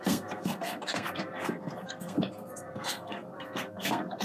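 A spoon stirring a thickening slime mixture of glue and shaving foam, with activator just added, in a plastic tub: irregular light clicks and knocks as the spoon hits and scrapes the plastic, a few a second.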